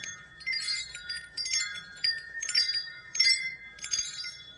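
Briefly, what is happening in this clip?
Wind chimes ringing, in four bursts of many quick, overlapping strikes, with single tones dying away in the lulls between them.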